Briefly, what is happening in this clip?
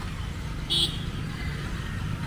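Motorcycle and car engines running and pulling away in a crowd across the level crossing as the barrier lifts, with a steady low rumble throughout.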